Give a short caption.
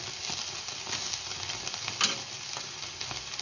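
Pieces of mackerel tuna coated in thick coconut-milk gulai sauce sizzling on a wire grill rack over the fire. It is a steady hiss with scattered pops and crackles.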